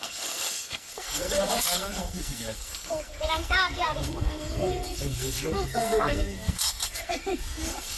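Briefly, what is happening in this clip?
Children and adults talking over one another.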